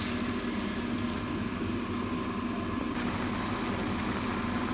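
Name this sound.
simmering pot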